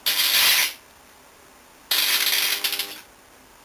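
Damaged RF welder high-voltage transformer powered up twice briefly, each time giving a loud electrical crackle about a second long. The second run carries a steady buzzing hum under the crackle. The arcing comes from a shorted, burnt-out secondary winding.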